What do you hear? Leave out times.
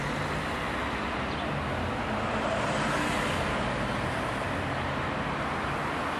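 Busy city street traffic: a steady mix of car and bus engines and tyre noise.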